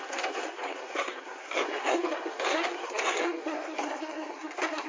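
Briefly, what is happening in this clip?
JCB tracked excavator's bucket digging into a pile of loose broken rock, the stones clattering and knocking against the steel bucket over the diesel engine running.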